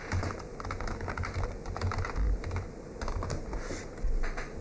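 Typing on a computer keyboard: an irregular run of key clicks, some with a dull thud underneath.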